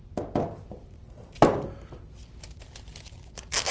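Handling noises: two sharp knocks in the first two seconds, then, near the end, a quick rip as the paper printout strip is torn off a small portable printer.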